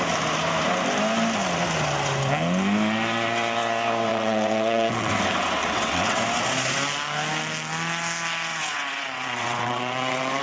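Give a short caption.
Rally cars at speed on gravel forest stages, one after another: engines revving up and dropping in pitch through gear changes as each car approaches and passes, with abrupt cuts between cars.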